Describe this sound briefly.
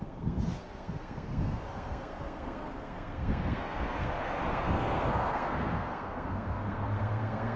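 Road traffic passing on a multi-lane street.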